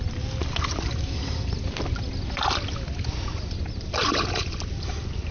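Water sloshing inside a bamboo polo fish trap as a hand gropes through the shallow, weedy water for fish. There are two short splashes, one about halfway through and another a second and a half later.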